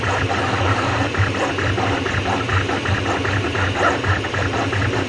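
Anycubic Kossel delta 3D printer's stepper motors whining in quick, constantly changing short chirps as the head moves while printing, over a steady low hum.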